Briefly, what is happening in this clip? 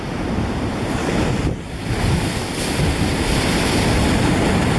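Ocean surf crashing and churning in a narrow rocky inlet.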